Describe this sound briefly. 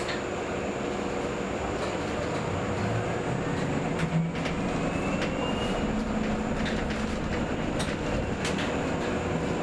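Cabin sound inside a KAMAZ-6282 electric bus.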